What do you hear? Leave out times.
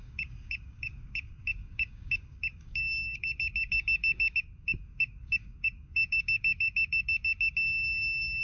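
DeWalt laser level detector beeping as it is slid along a grade stake to find a rotating laser's beam.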